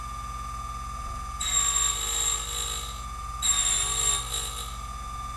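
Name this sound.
key cutting machine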